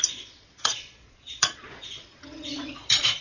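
A steel spoon clinking against stainless steel bowls while oil is spooned from one into another: about four sharp clinks, the loudest near the end.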